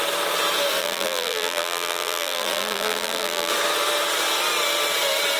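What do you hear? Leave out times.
Stihl battery-powered electric chainsaw cutting into a small she-oak trunk.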